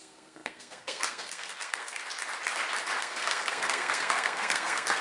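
Audience applauding: a few scattered claps about half a second in, swelling within a second or two into full, steady applause.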